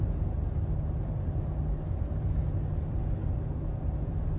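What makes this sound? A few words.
rumble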